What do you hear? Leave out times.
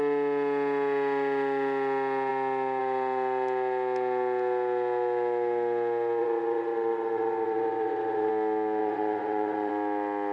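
Electromechanical fire-station siren winding down: one continuous tone whose pitch falls slowly and steadily as it gradually gets quieter.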